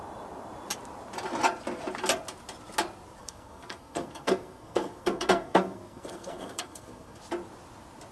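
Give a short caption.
Irregular knocks, clunks and clatter as a compressed sawdust briquette log is set onto the grate of a Cyrus H+ camping wood stove over glowing embers.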